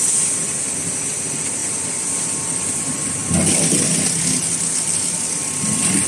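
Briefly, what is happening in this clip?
Tomato processing line machinery running.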